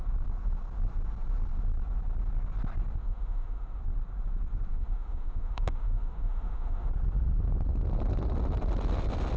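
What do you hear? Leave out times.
Car driving, heard from inside the cabin: a steady, loud low rumble of road and engine noise.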